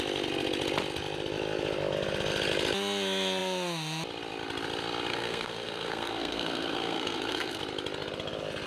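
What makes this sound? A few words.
small engine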